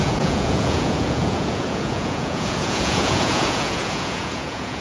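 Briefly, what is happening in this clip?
Atlantic Ocean surf on a calm evening.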